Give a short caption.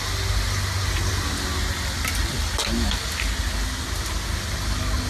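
Steady low rumble and hiss.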